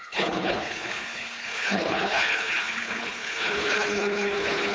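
Stick blender puréeing carrot and orange soup in a tall plastic beaker. The motor starts again just after a brief dip and runs steadily, its hum changing pitch a couple of times as it works through the liquid.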